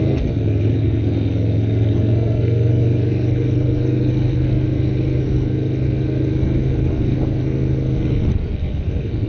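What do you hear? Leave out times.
Aprilia Tuono V4 1100 RR's V4 engine running under way at town speeds. Its pitch climbs several times and drops back each time as the bike pulls away and shifts up through the gears.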